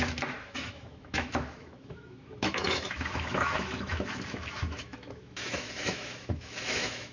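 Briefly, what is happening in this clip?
A kitchen knife chopping garlic scapes on a cutting board, a run of quick cuts.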